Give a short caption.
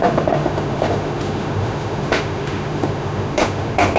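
Scattered light clicks and taps, irregular and faint, from hands handling a laptop's plastic bottom case and its screws.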